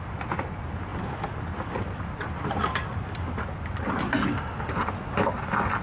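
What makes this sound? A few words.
chain hoist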